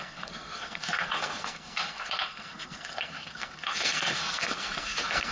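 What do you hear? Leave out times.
Scattered light clicks and taps of gloved hands working at an oil pan's drain plug while refitting it after draining.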